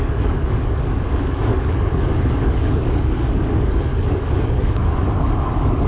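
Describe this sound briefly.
Wind rushing over the microphone of a handlebar-mounted camera on a moving bicycle: a loud, steady low rumble.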